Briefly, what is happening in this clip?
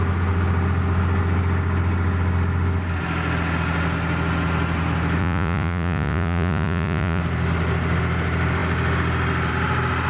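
Schlüter Eurotrac 1700 LS tractor's diesel engine running steadily as it pulls a three-tine subsoiler through the ground.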